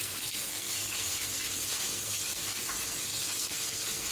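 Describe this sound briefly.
Masala-coated tilapia shallow-frying in hot oil in a flat pan: a steady sizzle with fine crackles, over a faint steady low hum.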